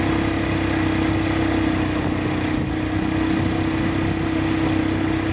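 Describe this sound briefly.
ATV (quad bike) engine running steadily at riding speed, its pitch drifting slightly up and down, over a constant rushing noise.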